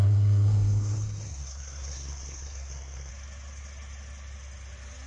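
A recovery rig's engine running, heard from inside its cab, with a loud steady low drone. The drone drops away about one and a half seconds in, leaving a quieter low engine hum.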